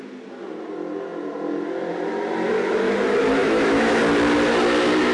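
A motor vehicle passing close by, its engine and tyres growing louder to a peak in the second half and then starting to fade.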